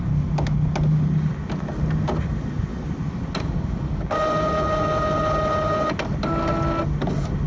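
Epson Stylus Photo T60 inkjet printer's mechanism working after power-on: a few light clicks over a low hum, then about four seconds in its motor whines steadily for nearly two seconds, followed by a shorter whine at a different pitch.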